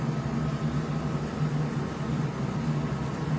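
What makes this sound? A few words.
hot horseshoe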